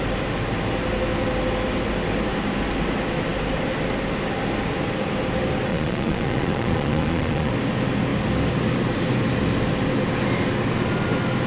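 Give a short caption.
Steady whir and hiss of laboratory machinery and ventilation.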